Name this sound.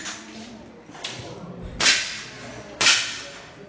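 air rifle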